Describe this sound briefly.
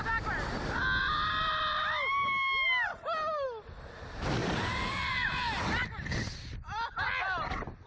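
A steady low hum from the slingshot ride's machinery while the capsule is held on the ground.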